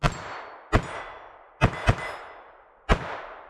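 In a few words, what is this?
gunshot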